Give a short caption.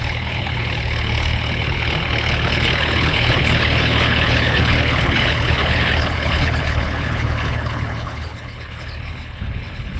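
Mahindra 475 DI diesel tractor engine running steadily while pulling a tined cultivator through dry stubble in ploughing.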